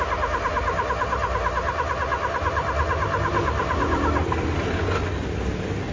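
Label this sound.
car starter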